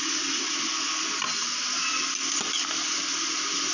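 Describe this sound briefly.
Metal slotted spoon clinking and scraping on a ceramic plate as boiled taro stolons are scooped out of the pot and tipped onto it.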